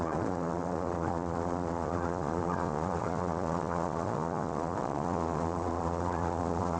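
Steady low rumble of distant road traffic and wind heard from high above, with faint short chirps every second or so.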